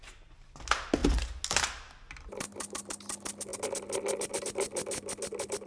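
A few knocks of metal parts being handled, then a small motor running for about four seconds with a fast, even clicking, about seven clicks a second, over a steady hum.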